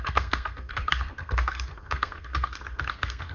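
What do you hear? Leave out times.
Steady, fast typing on a custom mechanical keyboard fitted with lubed and filmed Healios V2 linear switches, lubed Durock stabilizers and GMK keycaps.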